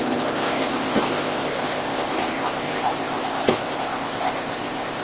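Steady rain falling on a garden summer house's flat roof and the surrounding leaves, an even hiss with one sharp tap about two-thirds of the way through.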